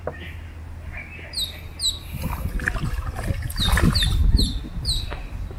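A bird chirping, a series of short, high, falling notes about a second in and again from about three and a half seconds in, over a faint low rumble.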